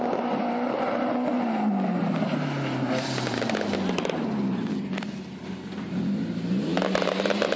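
Drifting car's engine revving, its pitch falling and rising several times as the driver works the throttle through the slide, with a louder rush of noise about seven seconds in.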